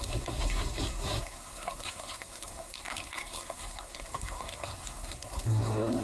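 Pomeranian puppies crunching dry kibble, many small irregular crunches and clicks of the kibble.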